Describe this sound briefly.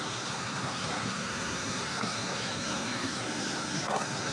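Steady rush of running water from a stream or falls, with a few short, sharp clicks at uneven intervals.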